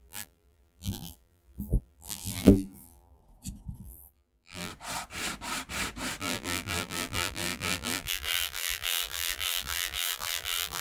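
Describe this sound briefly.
A small rosewood block is rubbed by hand on sandpaper. First come a few separate scrapes and knocks.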